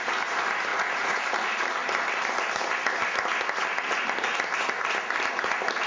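An audience of people applauding, a steady patter of many hands clapping.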